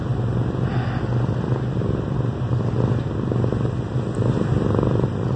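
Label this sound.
cat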